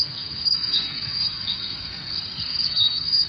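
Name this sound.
cricket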